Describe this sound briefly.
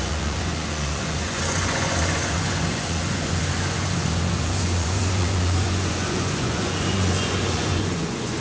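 Outdoor street ambience with a steady low rumble of traffic.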